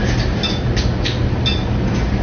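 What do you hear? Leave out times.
Hunter Stratford 52-inch ceiling fan running, its motor giving a steady low hum, with irregular light clicks and clinks scattered over it.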